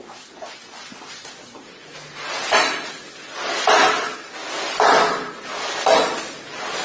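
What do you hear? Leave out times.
Floor squeegee pushed in repeated strokes through a soap-soaked shag rug, forcing the foamy water out.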